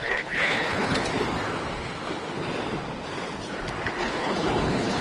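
Sea waves washing against the rocky shore, with wind buffeting the microphone.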